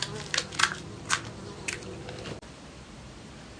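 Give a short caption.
Fresh wild mushrooms being cut with small knives and snapped apart by hand.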